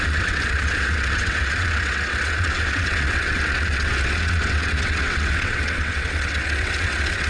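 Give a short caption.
Go-kart engine running steadily at racing speed, heard on board with wind rumbling on the microphone.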